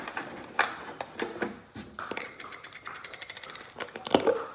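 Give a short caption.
Knocks and clatter of a plastic gallon milk jug and a plastic baby bottle handled on a kitchen counter while the bottle is filled with milk.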